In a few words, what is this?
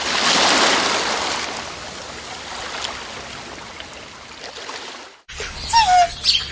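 goose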